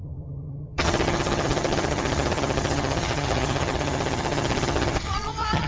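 War-film battle soundtrack: a dull, muffled rumble, then rapid machine-gun fire breaking in suddenly and clearly about half a second in. Near the end a wounded man screams in pain.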